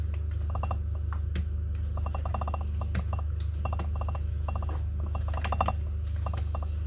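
Spatula scraping soap batter out of a plastic mixing bowl: clusters of quick, chattering clicks, several in a row each time, over a steady low hum.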